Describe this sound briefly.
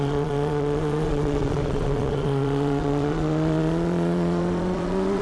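Motorcycle engine pulling away from a stop and accelerating.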